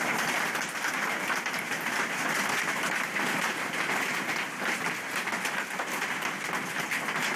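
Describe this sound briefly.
Hailstones pelting a roof: a dense, continuous clatter of countless small impacts.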